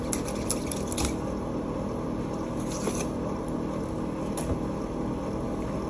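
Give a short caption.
Knife cutting through a whole salmon on a wooden board.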